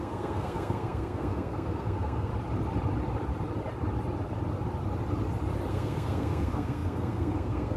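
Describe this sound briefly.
Tram running along street track, heard from inside: a steady rumble of motors and wheels on the rails.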